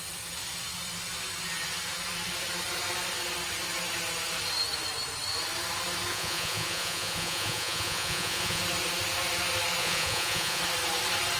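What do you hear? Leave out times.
Small electric tricopter's motors and propellers buzzing steadily while it hovers low, their pitch wavering slightly with throttle corrections.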